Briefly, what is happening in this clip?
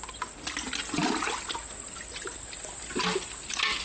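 Hands groping and digging in wet mud and shallow water inside a fish burrow: irregular squelches and small splashes, a dozen or so louder ones spread through.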